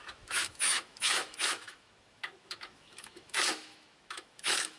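Ratchet wrench clicking through about a dozen short back strokes in irregular runs as the exhaust mounting bracket bolts are tightened.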